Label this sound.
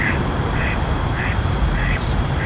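duck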